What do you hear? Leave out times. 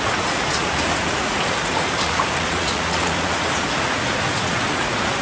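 Heavy rain falling steadily, with scattered individual drop ticks.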